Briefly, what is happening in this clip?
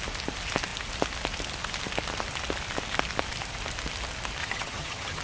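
Gentle autumn rain falling steadily, with a dense, irregular patter of single drops striking close to the microphone.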